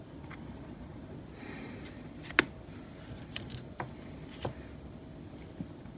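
Scattered small metallic clicks and taps from a Tesa T60 dimple lock cylinder being handled as its plug is slid out of the housing, with one sharper click about two seconds in.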